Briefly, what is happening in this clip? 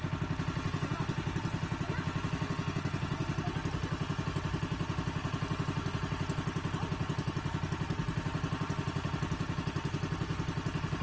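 Small engine of a motorized outrigger fishing boat running steadily, a fast, even pulsing beat that stays unchanged throughout.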